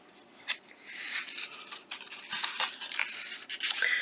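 Paper pages of a coloring book being turned by hand: a faint dry rustle with a few small clicks and taps as the sheets are handled.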